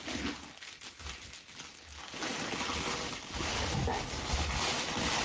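Plastic wrapping crinkling and rustling as a plush toy is pulled out of it, getting louder about two and a half seconds in.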